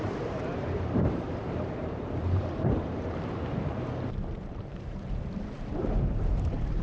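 A deck boat's single Yamaha outboard running through choppy inlet waves, with wind buffeting the microphone and a few short thumps as the hull slams into the chop in the first half. The noise dips for a moment, then swells again near the end.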